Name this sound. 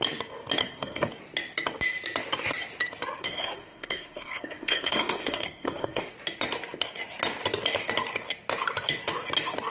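spoon stirring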